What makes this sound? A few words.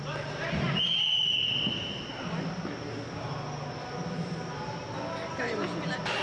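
whistle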